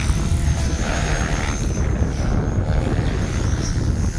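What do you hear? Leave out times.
Electric 600-size RC helicopter (HobbyKing HK-600 on a six-cell pack) flying.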